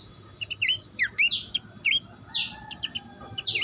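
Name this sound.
babbler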